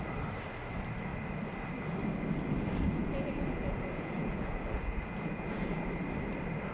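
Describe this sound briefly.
Wind buffeting a bicycle-mounted action camera's microphone while riding, with a low fluttering rumble and a faint steady high whine.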